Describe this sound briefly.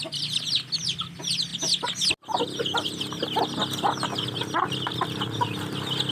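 A flock of Indonesian kampung chicks peeping continuously while hens cluck, the birds feeding at a trough.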